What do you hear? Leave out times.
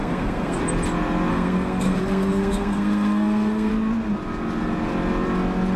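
Renault Clio Sport 182 race car's 2.0-litre four-cylinder engine under hard racing use, heard from inside the cabin. The engine note climbs as it revs out.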